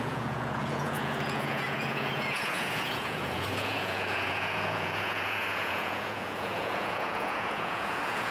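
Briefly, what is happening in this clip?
Road traffic passing on a highway.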